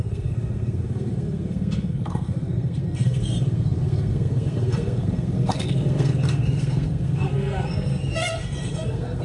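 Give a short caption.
A steady low rumble of a motor vehicle engine running close by, over street noise, with a few sharp clinks of a spoon on steel serving plates.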